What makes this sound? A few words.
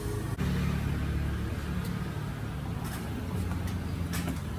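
traffic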